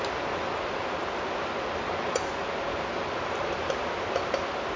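Hot cooking water from boiled ackee pouring out of a steel pot through a plastic strainer into a stainless steel sink: a steady splashing rush, with a few light clinks along the way.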